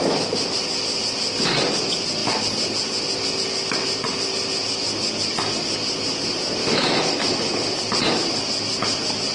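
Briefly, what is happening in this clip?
Cicadas buzzing steadily in a high, unbroken drone, with a basketball bouncing and thudding on the hard court a few times.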